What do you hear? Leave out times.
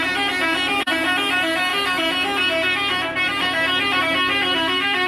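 Several semi-truck horns held down together in a continuous loud blare, the protest honking of passing trucks.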